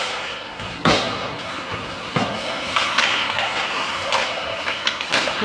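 Ice hockey play: about five sharp cracks and knocks of sticks, puck and boards, the loudest a little over half a second in, over a steady hiss of skates on the ice.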